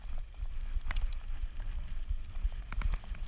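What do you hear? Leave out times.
Wind rumbling over the microphone of an e-bike ridden fast down a rough dirt trail, with frequent knocks and rattles from the bike jolting over bumps.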